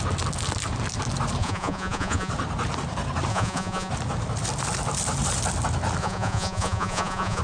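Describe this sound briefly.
Labrador retriever panting steadily.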